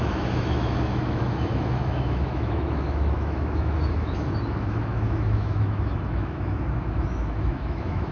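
Steady low outdoor rumble, typical of distant road traffic, with a few faint, short, high chirps.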